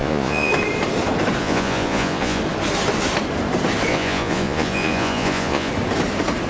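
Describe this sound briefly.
Freight wagons of a long train rolling past close by: a steady rumbling rattle with rapid clickety-clack of wheels over the rail joints.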